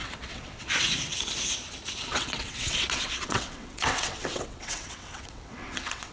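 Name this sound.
paper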